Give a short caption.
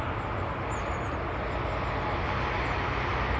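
Jet airliner on approach, its engine noise a steady rush that grows gradually louder and brighter as the plane comes nearer.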